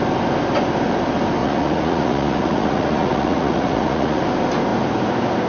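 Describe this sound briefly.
Inside a TTC CLRV streetcar as it slows to a stop and stands.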